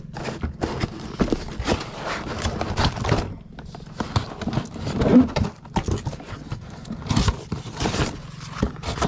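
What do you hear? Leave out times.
Metal clinks, scrapes and knocks at uneven intervals as tools and parts are handled while working on an air conditioner condenser's fan motor mounting, over a steady low hum.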